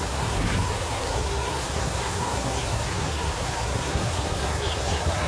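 Outdoor ambience: a steady low rumble with faint, scattered bird chirps that become more frequent about four and a half seconds in.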